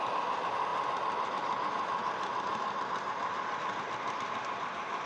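Model train running on the layout's track: a steady whirring rumble of the motor and wheels on the rails.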